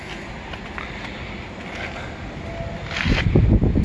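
Steady outdoor background hiss, then wind buffeting the phone's microphone from about three seconds in as an irregular low rumble.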